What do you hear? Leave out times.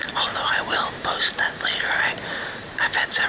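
A man whispering, reading a story aloud in a soft, steady whisper.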